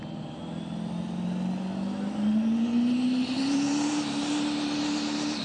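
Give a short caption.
Turbocharged diesel engine of a GMC pickup under full load pulling a sled.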